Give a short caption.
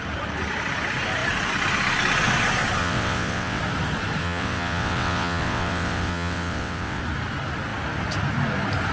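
A car passing close by at low speed.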